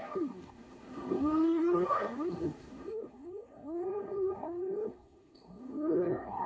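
Spotted hyenas calling: a run of overlapping pitched calls that rise and fall in arches, coming in clusters with a short lull about five seconds in.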